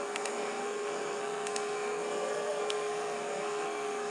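Steady mechanical hum with several fixed tones, with a few faint short clicks over it.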